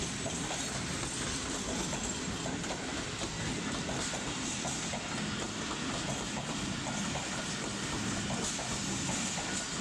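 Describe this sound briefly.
Pakistan Railways Tezgam Express passenger coaches rolling past close by, their wheels clattering over the rail joints in a steady clickety-clack.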